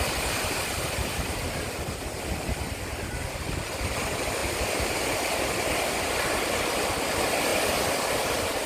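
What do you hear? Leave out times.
Ocean surf breaking and washing over shore rocks.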